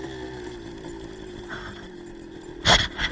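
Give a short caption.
1984 Suzuki TS185's single-cylinder two-stroke engine running as the bike rides a rough dirt trail, its revs rising and falling, with frequent knocks and rattles from the bumps.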